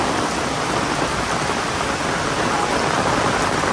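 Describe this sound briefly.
Heavy rain pouring down steadily.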